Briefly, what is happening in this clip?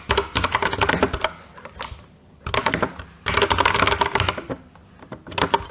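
Typing on an LTC NB681 Nimbleback mechanical keyboard fitted with Honey and Milk keycaps.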